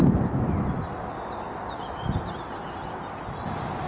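Outdoor ambience by a pond: steady wind noise with faint birds chirping high above it. A louder rumble comes in the first second.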